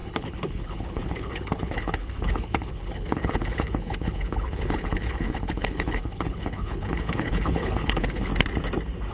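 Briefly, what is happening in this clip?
Wind and choppy water against a boat's hull.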